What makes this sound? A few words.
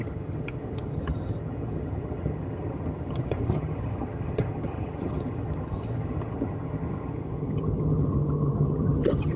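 catfish clonk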